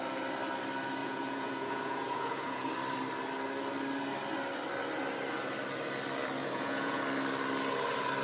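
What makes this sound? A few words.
pressure washer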